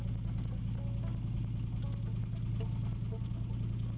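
Car engine running steadily under way, a low drone heard from inside the cabin.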